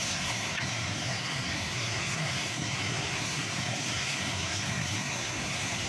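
Steady hiss of quail eggs and potatoes in spiced sauce simmering in a wok over a gas burner, a little water just added. A wooden spatula stirs, with one sharp knock against the pan about half a second in.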